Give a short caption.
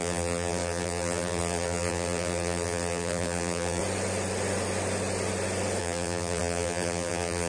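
Tractor diesel engine running at a steady speed while the tractor drives along a road, heard close up from the bonnet: an even drone that does not rise or fall.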